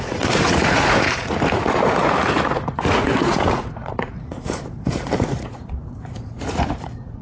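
Foil snack pouches crinkling and cardboard snack boxes being handled on a table, with the rustling through the first half, then a few light taps as the packages are set down.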